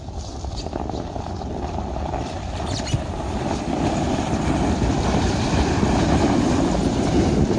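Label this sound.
sled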